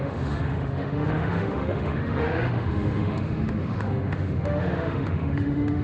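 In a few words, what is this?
race car engines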